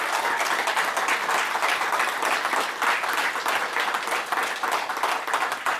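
Audience applauding at the close of a talk: many people clapping steadily together.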